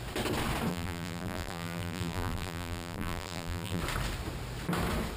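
Footsteps on a hardwood floor: about five soft knocks spaced a second or so apart.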